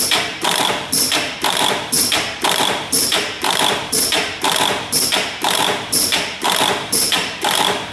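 Pneumatic slides of a tablet-counting machine's counting head cycling rapidly in a test sequence: evenly repeated sharp clacks, about two to three a second, stopping near the end.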